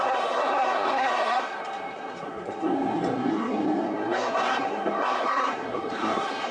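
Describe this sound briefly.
Many yacht and boat horns sounding together in a celebratory salute, their different pitches overlapping in a long, dense chord.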